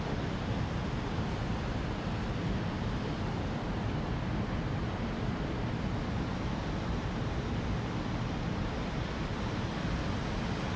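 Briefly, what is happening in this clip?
A steady, even rushing noise, heaviest in the low end, with no breaks or separate events.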